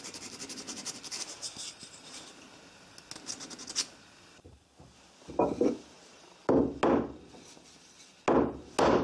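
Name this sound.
woodworking tools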